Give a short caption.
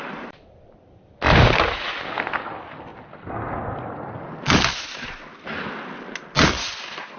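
A run of rapid duck quacks.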